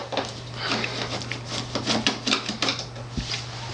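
Hand Phillips screwdriver turning screws out of the side of a metal instrument chassis: a run of small, irregular clicks and ticks over a steady low hum.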